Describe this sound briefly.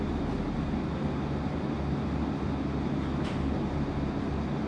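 Golf club heads striking balls.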